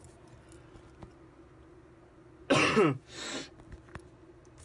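A person coughs twice about three seconds in, the first cough loud and the second softer.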